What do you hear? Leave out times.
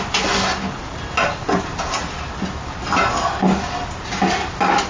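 Irregular metallic clinks, knocks and scraping of a steel tool working in the filler neck of a 2015 Honda Ruckus steel fuel tank, as the bent gas lip is straightened and opened out with a pipe expander so the cap will fit. The clinks come in scattered clusters with short pauses between.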